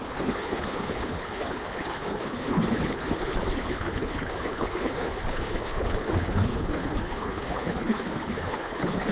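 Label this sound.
river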